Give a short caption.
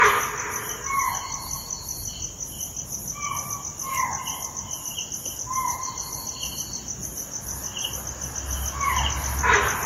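Spotted deer (chital) and sambar deer giving alarm calls at night.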